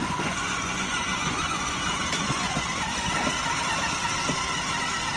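Steady whir of a children's battery-powered ride-on toy car's electric motor as it drives, its wheels rolling on concrete.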